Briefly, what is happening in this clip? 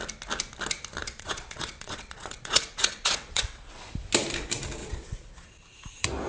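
Protective plastic film being peeled off a StopZvuk M soundproofing membrane sheet.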